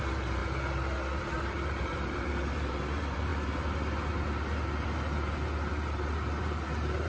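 Sonalika tractor's diesel engine running steadily while driving along the road towing a trolley, a constant low drone.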